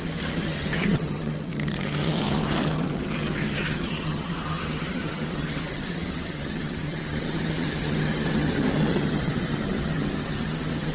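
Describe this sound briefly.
Steady outdoor wind and sea-surf noise.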